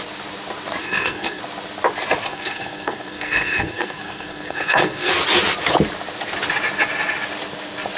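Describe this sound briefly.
Hand woodcarving with chisels and gouges: irregular scraping and rustling of blades cutting and shavings moving, with scattered light clicks and taps of steel tools handled on the wooden bench.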